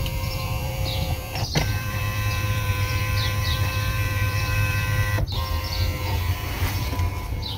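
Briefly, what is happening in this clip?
Electric drive motor and mechanism of a VW Passat B8 ergoComfort massage seat running, heard with the seat-back cover open: a steady whine of several tones over a low hum.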